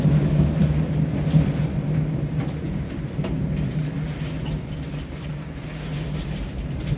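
Rolling thunder: a long low rumble that slowly fades away.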